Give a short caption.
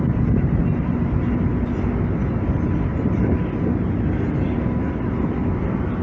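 Steady low mechanical rumble and hum of the old Niederfinow ship lift's machinery running, with a faint steady high tone.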